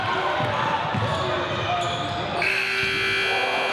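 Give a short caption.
Basketball game in a gym with a live, echoing room sound: players and crowd shouting while the ball bounces on the hardwood.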